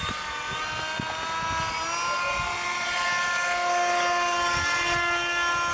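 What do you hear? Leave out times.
Radio-controlled F-22 model jet's motor whining in flight.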